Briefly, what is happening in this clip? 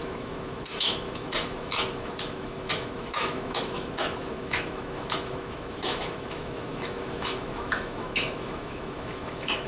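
Close-up mouth sounds of chewing saucy barbecue rib meat.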